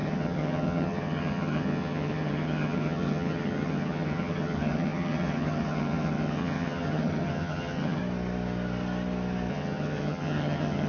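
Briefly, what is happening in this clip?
Stihl BR 700 backpack blower's two-stroke engine running at full throttle, blowing snow off pavement.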